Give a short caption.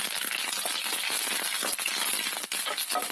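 Curry leaves, mustard seeds and dried red chillies spluttering in hot coconut oil: a fast, irregular crackle of small pops, the tempering (tadka) stage of a Kerala stir-fry.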